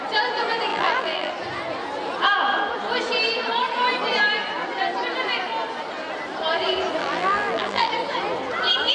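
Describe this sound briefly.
Women's voices speaking through microphones and a PA, over a background of crowd chatter.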